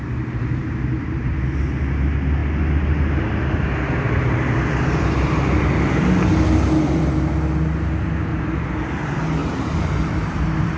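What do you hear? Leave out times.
Road traffic.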